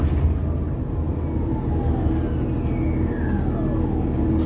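Orion VII Next-Gen city bus running underway, a steady low engine and drivetrain hum heard from inside the bus, with a faint whine that falls in pitch over the second half as the bus slows toward the curb.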